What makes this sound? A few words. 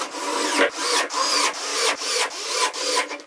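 wood rubbing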